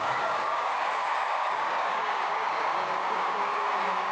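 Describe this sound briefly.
Large arena crowd cheering and applauding steadily after a gymnastics routine.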